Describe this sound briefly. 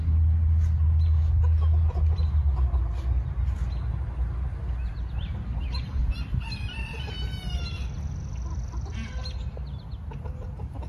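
Backyard chickens clucking and calling.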